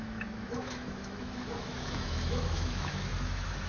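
Street traffic noise, with a motor vehicle's engine running steadily as a low rumble.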